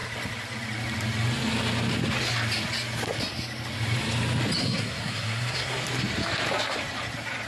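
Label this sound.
SUV engine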